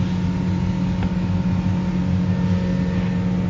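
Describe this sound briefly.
Steady low electrical hum of room background.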